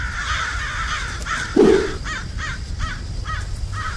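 Paper towel rubbed across a car's window glass, with one sharp, loud squirt of a spray bottle of cleaner about two seconds in. After the squirt come quick, even back-and-forth wiping strokes, about four a second.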